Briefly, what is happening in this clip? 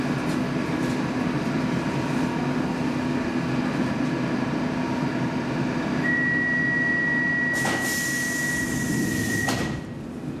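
C15 metro train standing at a platform, its equipment giving a steady hum broken by a few bursts of hiss.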